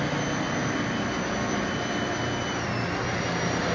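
Steady city street noise, an even hiss of traffic, with a faint thin high whine that dips slightly in pitch about three seconds in.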